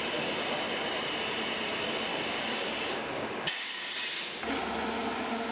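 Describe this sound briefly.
Automatic circumferential welding machine arc-welding the seam of an LPG gas cylinder: steady welding and machine noise.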